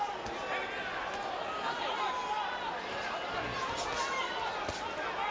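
Boxing arena crowd noise with scattered shouts from the audience, and a few dull thuds of gloves landing as the two boxers trade punches on the inside.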